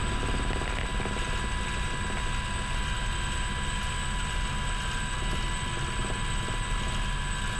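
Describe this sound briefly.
Aérospatiale Alouette II turbine helicopter in low flight, heard from inside its cockpit: a steady high turbine whine over the low rumble of the rotor, with the same level throughout.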